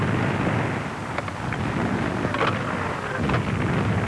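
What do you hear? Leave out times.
Battle noise on an old wartime film soundtrack: long rumbling explosions, with a couple of sharp cracks and two falling whistles.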